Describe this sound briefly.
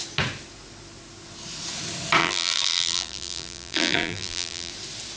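Kitchen knife slicing rounds off a kiwi on a wooden cutting board: short rasping cuts through the skin, each ending in a sharp tap of the blade on the board.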